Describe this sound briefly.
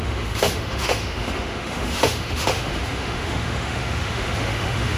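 Chichibu Railway Deki 108 electric locomotive and its 12-series coaches running past with a heavy rumble and repeated clacks of wheels on the rails. The sound swells.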